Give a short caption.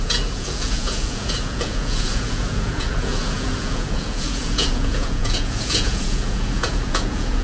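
Food sizzling in a hot pan, with a metal spatula clicking and scraping against the pan many times over a steady low hum.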